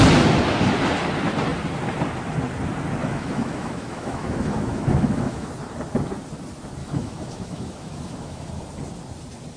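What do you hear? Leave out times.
Thunder.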